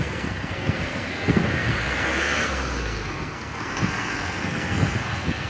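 Street traffic: motor vehicles running at a road junction, with one vehicle passing close by about one and a half to two and a half seconds in.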